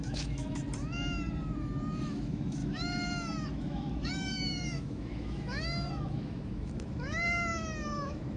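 Tabby kitten meowing repeatedly: five high-pitched meows spaced about a second apart, each rising and then falling in pitch.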